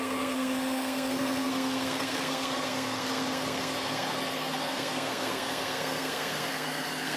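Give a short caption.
Diesel engines of a self-propelled chip spreader and the dump truck feeding it, running steadily with a strong hum as they pass slowly during chip sealing.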